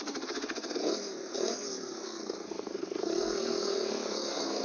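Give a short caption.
Small motorcycle engine revving up and down in repeated surges.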